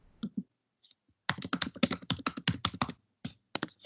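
Typing on a computer keyboard: a quick run of about a dozen key presses, then a few separate keystrokes near the end.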